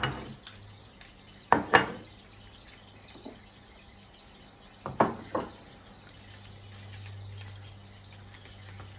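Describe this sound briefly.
Ceramic cat food bowls filled with dry kibble are set down and slid across a wooden table, giving about six short, sharp clunks spread out over the stretch.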